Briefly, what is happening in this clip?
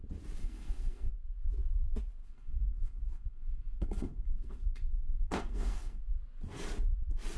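Cardboard packaging handled: a black cardboard box slid out of its sleeve and moved about on a table, giving several short scraping, rustling rushes of cardboard on cardboard.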